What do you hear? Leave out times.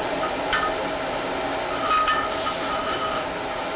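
Drain inspection camera being fed down a roof drain stack: a steady rumbling rattle with scattered light clinks as the camera head and push cable knock against the inside of the pipe.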